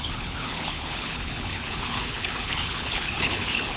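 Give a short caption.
Diesel engine of an Ashok Leyland truck hauling a bulk cement tanker, running low and steady as it rolls slowly past, over a steady traffic noise.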